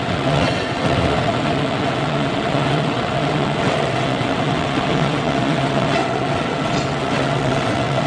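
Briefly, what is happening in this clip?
Four-head automatic abrasive belt grinding machine running steadily, its belts grinding flat metal strips carried through on the conveyor: a constant hum and whine over a dense grinding hiss.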